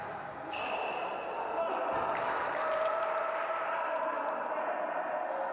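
A volleyball struck with a sharp smack right at the start, then a brief high squeak. Players' voices echo through a large sports hall after it, with another ball thump about two seconds in.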